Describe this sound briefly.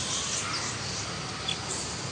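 Steady high-pitched insect drone, with a few short high cries, some falling in pitch, from an infant long-tailed macaque begging its mother to nurse.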